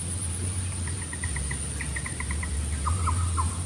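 A bird calling in quick series of short chirps, about four or five a second, starting about a second in; from about three seconds in they become short falling notes. A steady high-pitched insect buzz runs throughout.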